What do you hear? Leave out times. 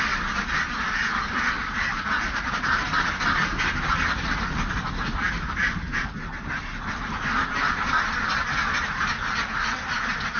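A large flock of housed ducks quacking, many calls overlapping into a continuous din.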